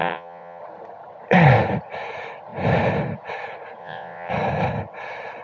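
A person breathing heavily into a helmet intercom microphone: about four hard breaths, roughly one a second, after physical effort.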